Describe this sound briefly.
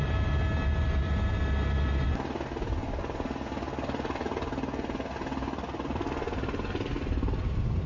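Helicopter cabin noise: a steady low rotor drone with a constant high turbine whine.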